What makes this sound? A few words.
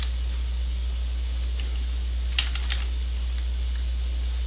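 computer keyboard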